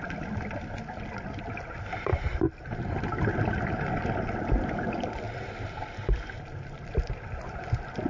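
Underwater sound picked up through a GoPro's waterproof housing: a continuous dull, low rush of a scuba diver's regulator breathing and exhaled bubbles, swelling and easing, with several sharp clicks scattered through it.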